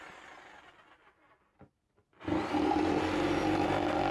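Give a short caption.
DeWalt jigsaw running and cutting through plywood along a curved line, a steady motor sound with the blade rasping through the wood.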